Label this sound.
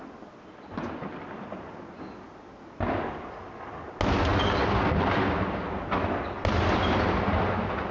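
fireworks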